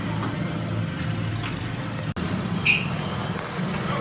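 Gas stove burner running at a medium flame under a covered steel cooking pot: a steady low rumble that cuts out for an instant about halfway.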